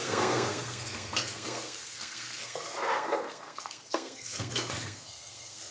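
Tap water running into a plastic container of soaked chickpeas in a steel sink, with louder swells of splashing as the chickpeas are swirled by hand and the rinse water is tipped out through a plastic strainer basket.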